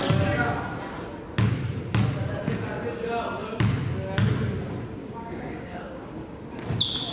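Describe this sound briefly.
Basketball game on a gym hardwood court: the ball bouncing, with voices calling out around the court in the echoing gym.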